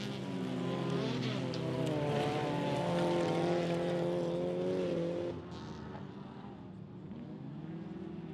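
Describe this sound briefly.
Folkrace cars racing on a dirt track, their engines revving, with the pitch repeatedly climbing and dropping as they accelerate and change gear.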